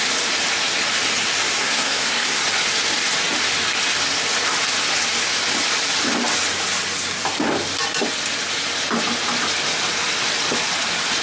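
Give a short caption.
Chicken and sliced bamboo shoots with onion sizzling steadily in a frying pan while being stir-fried, with a few sharp knocks and scrapes of the stirring utensil against the pan.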